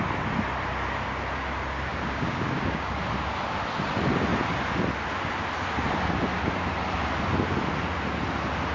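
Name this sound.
train horn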